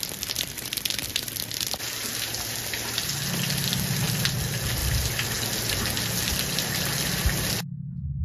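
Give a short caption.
Heavy rain falling and splashing onto puddled paving stones and leaves, a steady dense hiss of drops.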